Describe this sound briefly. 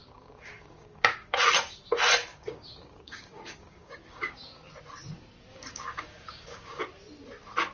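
Kitchen knife slicing goat head meat into thin strips on a thick wooden chopping board: scattered clicks and taps of the blade against the board.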